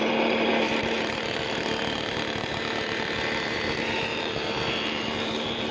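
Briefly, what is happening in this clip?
Woodworking machine running with a steady hum as its spinning cutter head shapes a wooden cooking spatula blank.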